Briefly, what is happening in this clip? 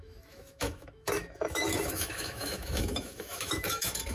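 Glass jars, plastic bottles and plastic containers clinking and knocking together as hands rummage through a dumpster full of discarded household items. The knocks are irregular.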